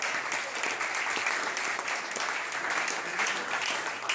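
A crowd of people applauding, dense clapping all through.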